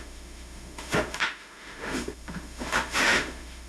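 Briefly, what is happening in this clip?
Kitchen knife chopping bell peppers on a cutting board: irregular knocks of the blade hitting the board, mixed with short scrapes.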